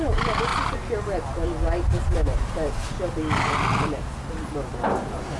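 A horse snorting twice, each a rushing blow of about half a second, near the start and about three and a half seconds in.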